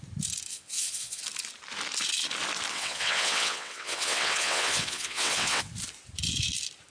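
Black plastic sheeting and tent fabric crinkling and rustling in irregular bursts as a tent is lifted out, shaken and dropped on the ground.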